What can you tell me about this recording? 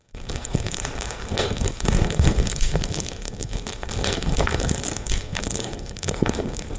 Sound effects > Objects / House appliances
Sound of a small fireplace/hearth. Fire just started in a not too big room. Created as foley for a podcast about a medieval story. Recorded by a Zoom H6 in a medium size room with lots of different kinds of paper and bubble plastic. Nice and cosy fire. Enjoy :-)